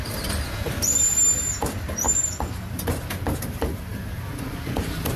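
A cleaver chopping roast duck on a wooden chopping block: a series of sharp, irregular chops from about two seconds in, over a steady traffic rumble. A brief high-pitched squeal sounds about a second in and again about two seconds in.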